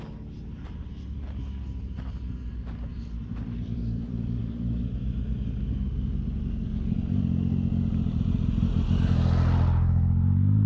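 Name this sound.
vehicle engine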